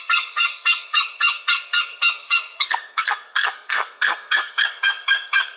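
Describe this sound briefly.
White-tailed eagle calling.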